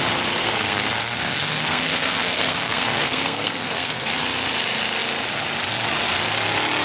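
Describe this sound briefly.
Several demolition derby cars' engines running and revving at once, pitch rising and falling, over a dense haze of noise and crowd voices.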